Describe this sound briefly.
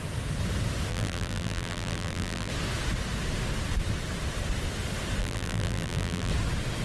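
Torrential rain pouring steadily in a severe thunderstorm.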